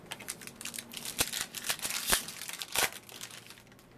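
Trading-card pack wrapper crinkling and tearing as it is ripped open by hand: a dense run of crackles with a few louder rips, dying down about three seconds in.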